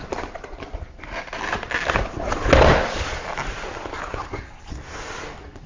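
Cardboard keyboard box being handled and opened: rustling and scraping of cardboard, with one loud thump a little under three seconds in.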